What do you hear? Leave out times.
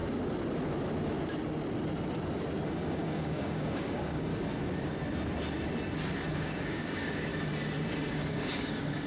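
TEM18DM diesel shunting locomotive passing slowly at close range, its diesel engine running with a steady drone.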